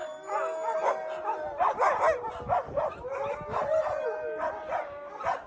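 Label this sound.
dog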